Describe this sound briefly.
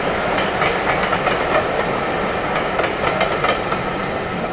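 Steam-hauled train running on the line.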